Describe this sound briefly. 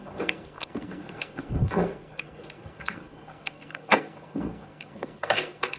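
Close-up eating sounds of a person working through spicy snail curry: irregular wet clicks, smacks and sucks, with a few low thuds. A faint steady hum runs underneath.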